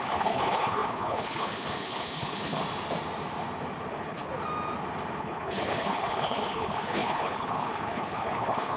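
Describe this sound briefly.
2002 Blue Bird CS transit bus under way, its Cummins ISC diesel and Allison B400R automatic transmission running with a hum that rises and falls in pitch.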